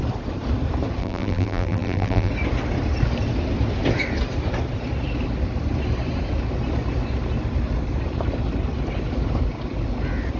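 A car driving over a rough unpaved gravel road: a steady low rumble of tyres and running gear on loose stones, with a few small ticks about three and a half to four and a half seconds in.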